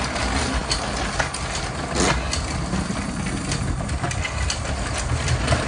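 Motorised LEGO passenger train running over plastic TrixBrix switch track: a steady low rumble of motor and wheels, with occasional clicks as the wheels cross the switch joints.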